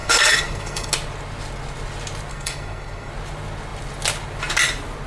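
Short scrapes and clicks of a utensil tossing minced duck larb in a bowl. The loudest comes about half a second in, and a few lighter ones follow, over a steady low hum.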